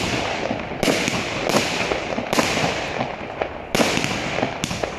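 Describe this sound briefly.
Fireworks going off.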